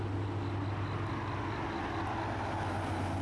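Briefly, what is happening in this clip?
Norfolk Southern intermodal freight train passing: a steady low diesel locomotive drone under the rumble of double-stacked container well cars rolling by.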